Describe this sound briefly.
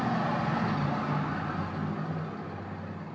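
A high-performance car engine revving.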